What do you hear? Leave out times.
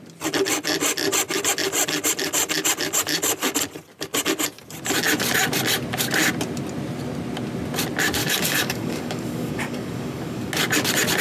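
Hand backsaw cutting through a walnut saw-handle blank held in a vise, with quick, rhythmic back-and-forth strokes. The sawing runs in several stretches with short breaks.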